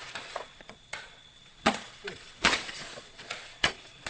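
Bamboo being chopped with a blade: about four sharp chops at uneven intervals, with a few lighter knocks between them.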